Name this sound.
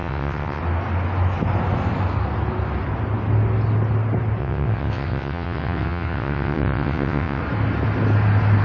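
vehicle engine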